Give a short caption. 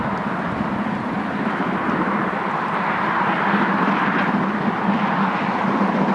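LMS Stanier 8F 2-8-0 steam locomotive No. 48624 running past light engine, working steam, a steady loud rush of exhaust and running gear.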